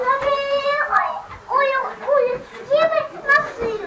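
A young child's high-pitched voice: one long held call, then several shorter calls that rise and fall in pitch.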